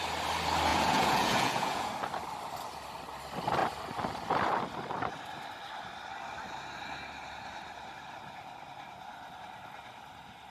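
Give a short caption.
WDP-4 diesel locomotive sounding its horn in two long blasts over the low drone of its engine.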